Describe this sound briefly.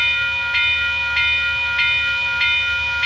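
Level-crossing alarm bell ringing in quick, even, repeated strokes.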